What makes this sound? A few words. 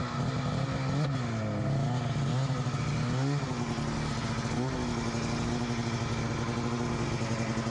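snowmobile engine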